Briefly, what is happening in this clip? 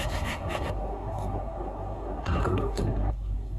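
Hands handling a boxed set of acrylic paint tubes, sliding the box from its cardboard sleeve: scattered light taps, clicks and rustles of cardboard and the plastic tray.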